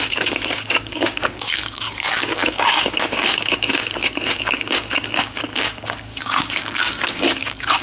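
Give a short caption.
Close-miked biting, crunching and chewing of loaded nacho tortilla chips, crunch after crunch throughout.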